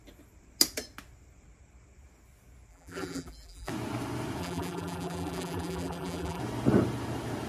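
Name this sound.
kitchen fan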